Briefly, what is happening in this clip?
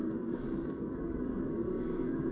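Steady road and engine noise of a car being driven, an even low rumble, with a few faint clicks and light knocks along the way.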